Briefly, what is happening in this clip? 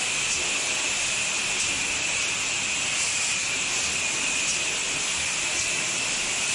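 Pressure washer spraying from the wand, a steady high hiss of water jetting from the nozzle that starts abruptly and holds without a break.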